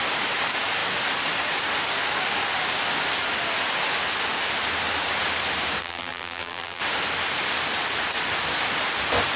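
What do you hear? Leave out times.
Steady, even hiss throughout, with a few brief light clicks now and then.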